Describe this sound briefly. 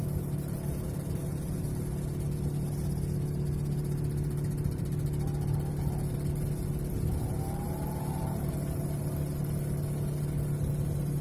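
Semi-automatic washing machine motor running under the tub with a steady hum, its shaft turning, with a few faint short rising squeaks now and then. The repairer later finds the machine's buffer faulty.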